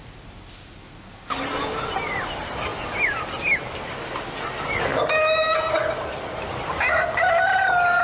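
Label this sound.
chicken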